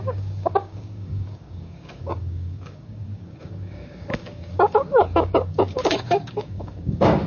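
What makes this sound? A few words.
chicken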